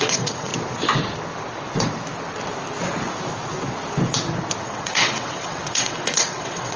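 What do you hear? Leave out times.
Irregular sharp pops and crackles from butter and fat dripping into the flames of a grill cooking steaks, sausages and corn, scattered about a dozen times over a faint steady background.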